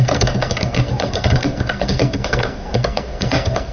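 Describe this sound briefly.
Typing on a computer keyboard: quick, irregular runs of key clicks with short pauses, a few strokes louder than the rest.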